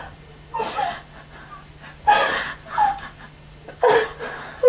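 A woman crying: short sobbing breaths and gasping whimpers, about five in a few seconds, over a faint steady low hum.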